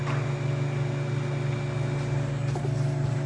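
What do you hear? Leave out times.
A steady low hum.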